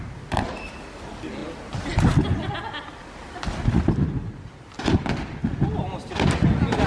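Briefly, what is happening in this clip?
Irregular thuds of people bouncing and landing on a trampoline, with voices talking between them.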